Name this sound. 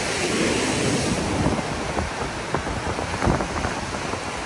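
ocean waves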